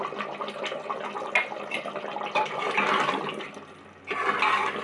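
Mutton in yogurt gravy bubbling in an aluminium pressure-cooker pot on a medium flame, while a steel ladle stirs and scrapes through it, clinking against the pot a few times. The stirring grows louder near the end.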